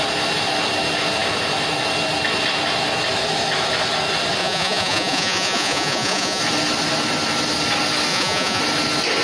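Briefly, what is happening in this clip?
Large CNC wood router running steadily with a constant hum, its machining head working a wooden board.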